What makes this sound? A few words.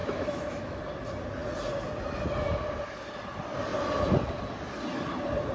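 freight train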